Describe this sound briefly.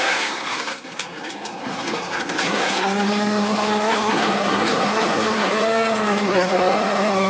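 Volvo 242 rally car's engine, heard from inside the cabin, pulling hard on a gravel stage, its pitch climbing and dropping back with each gear change.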